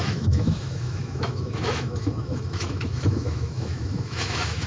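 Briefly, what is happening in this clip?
Passenger train in motion heard from inside a compartment: a steady low rumble with a few knocks.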